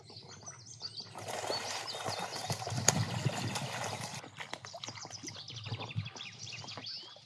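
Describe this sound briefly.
Small songbirds chirping and singing in the background throughout.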